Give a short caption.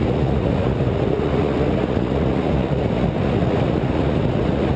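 Steady, unbroken noise of a car driving, heard from a camera mounted outside on the hood: wind over the microphone mixed with tyre and engine noise.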